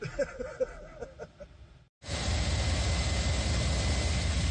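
Car engine idling steadily, cutting in abruptly about two seconds in after a moment of silence.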